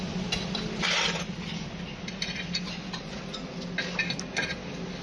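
Metal water-pump motor parts clinking and knocking as they are handled, with one louder clatter about half a second in, over a steady low hum.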